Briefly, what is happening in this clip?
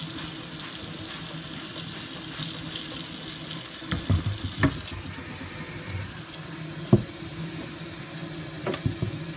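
Kitchen faucet running into a stainless steel sink full of soapy water, with a gloved hand swishing through the suds. A few sharp knocks against the sink.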